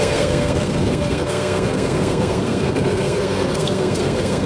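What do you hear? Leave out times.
John Deere 8420 tractor's six-cylinder diesel engine running steadily under load while pulling a mounted plough through the soil, a constant drone.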